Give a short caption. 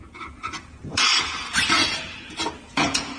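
Hand screwdriver turning a screw into a heat sealer's metal arm.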